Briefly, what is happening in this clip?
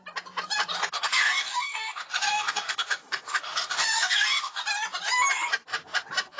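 Domestic chickens clucking and calling in a henhouse, many overlapping wavering calls with sharp clicky notes between them. A hen sits on a freshly laid egg in the nest.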